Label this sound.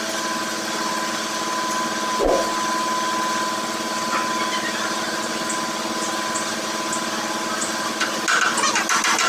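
hammer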